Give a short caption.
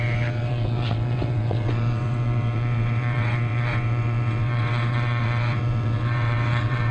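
Electric hair trimmer buzzing steadily as it is run along the neckline to put in the line, with scattered light ticks from the blade.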